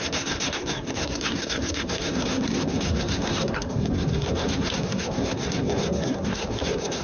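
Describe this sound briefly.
Silky Pocket Boy folding pull saw cutting through a tree branch in rapid back-and-forth strokes.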